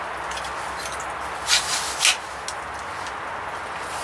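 Telescopic fiberglass window-cleaning pole being handled: a soft sliding rub, then one sharp click a little past two seconds in as a lever clamp on its sections snaps, with a few faint ticks after, over a steady outdoor hiss.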